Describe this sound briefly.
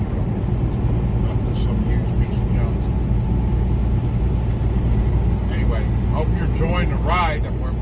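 Steady drone of a semi truck's diesel engine and tyres at highway speed, heard from inside the cab.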